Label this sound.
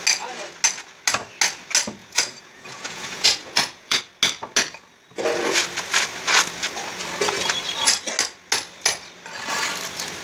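hammer and chisel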